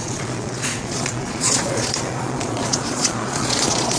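Gold chrome vinyl wrap being peeled by hand off a Hummer H2's painted door pillar, crackling and crinkling with many small sharp ticks as the film lifts from the paint.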